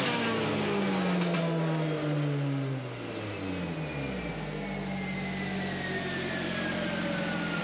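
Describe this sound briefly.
Turbocharged Honda K24 four-cylinder engine of an off-road buggy running on a chassis dyno: idling.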